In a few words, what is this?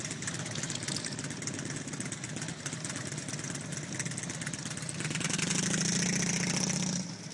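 motorcycle engine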